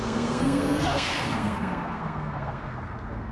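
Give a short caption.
Toyota Supra MK4's turbocharged 2JZ straight-six accelerating past.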